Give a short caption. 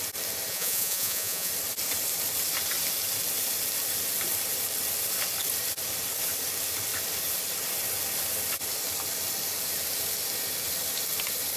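Sliced chicken, onion and vegetables sizzling steadily in a frying pan as they are stir-fried with a wooden spatula and chopsticks.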